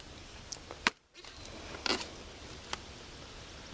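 Small hatchet chopping into a block of firewood: a sharp strike about a second in, another about two seconds in, and a lighter knock near three seconds.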